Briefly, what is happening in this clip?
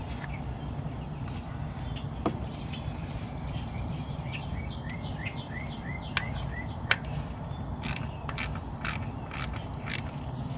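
Scattered clicks and knocks of a new ignition coil being pushed into its spark-plug well and its hold-down bolt turned with a socket ratchet.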